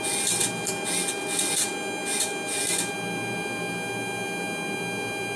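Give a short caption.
Kollsman servo altimeter's servo motor and gear train whirring, with fine ticking, as it drives the pointer and counter drums to follow the synchro.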